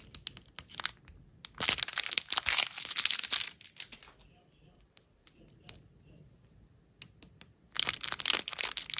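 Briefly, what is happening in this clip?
Plastic candy wrappers crinkling and tearing as individually wrapped hard candies are handled and unwrapped by hand. The crinkling comes in bursts.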